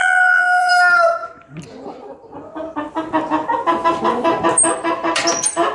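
A rooster crows once, a loud call held for about two seconds and falling slightly in pitch. Then chickens cluck in a quick pulsing run, and a second crow starts at the very end.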